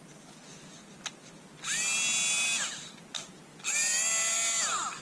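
Small electric motor and gearbox of a Black & Decker cordless screwdriver running in two short bursts of about a second each, whining up to speed and winding down each time. A sharp click falls between the bursts and another comes at the end.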